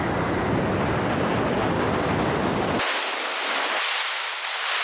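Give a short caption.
Ocean surf breaking steadily on the beach, with wind rumbling on the microphone.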